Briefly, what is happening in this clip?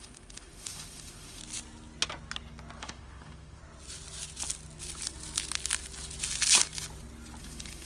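Plastic packaging and bubble wrap crinkling and being torn open by hand, in irregular crackles.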